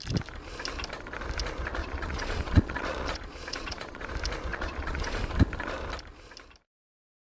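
A bicycle being ridden on a road: steady rattling and clicking from the bike with road rumble, and three heavy knocks about half a second, nearly three seconds and five and a half seconds in. It cuts off suddenly near the end.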